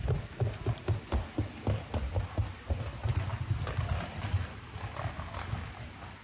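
Hard wheels of a rolling suitcase clattering over paving stones in a quick run of knocks as it passes close by, then fading away.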